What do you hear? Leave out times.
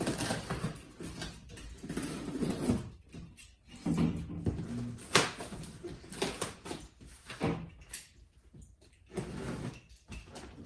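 Utility knife slicing through packing tape and cardboard along the seams of a large shipping box: irregular scraping strokes, with knocks and rustles as the box is handled.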